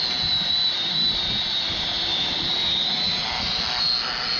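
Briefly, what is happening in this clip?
Angle grinder with an M.E. Miller tire-shaving disc, shaving rubber from the lugs of a tractor pulling tire.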